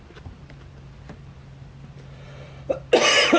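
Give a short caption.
Close-up chewing and biting of crisp sour green mango slices, with scattered wet mouth clicks and soft crunches.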